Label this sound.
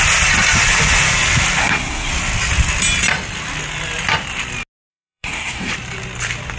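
hand tool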